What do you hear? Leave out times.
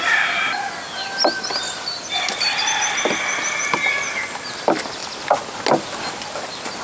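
Chickens calling and clucking in short spells, with scattered sharp knocks and clicks.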